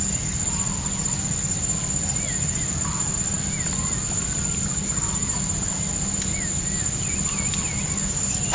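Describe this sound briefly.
Steady high-pitched drone of insects over a low outdoor rumble, with faint scattered chirps.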